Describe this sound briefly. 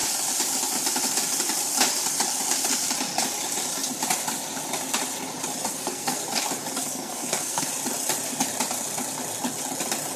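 Robot Coupe R2 food processor running, its blade grinding dry ice down to a fine powder: a steady motor drone with a hiss and many sharp clicks of ice pieces striking the bowl.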